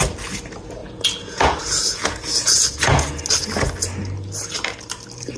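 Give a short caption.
Close-up eating sounds: lips smacking and sucking spicy seafood boil sauce off fingers, among scattered sharp clicks and taps.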